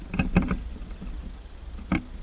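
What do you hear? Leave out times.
Pickup truck crawling slowly over a rutted dirt trail: a steady low engine rumble with a few short knocks and clunks.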